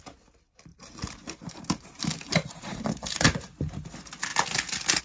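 Packing tape on a cardboard shipping box being cut with scissors and torn away, with crinkling and rasping. The tearing starts about a second in and goes on in irregular strokes.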